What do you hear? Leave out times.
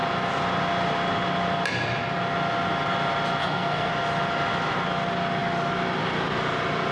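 Heavy Axelson 39" x 108" engine lathe running with a steady gear-drive hum made of several constant tones.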